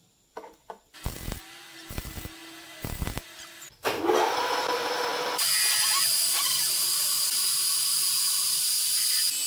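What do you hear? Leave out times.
Metal lathe turning and cutting a steel shaft: a steady hissing whine with high tones, in several stretches with pauses between. A few sharp metal knocks come first, while the shaft is fitted into the chuck.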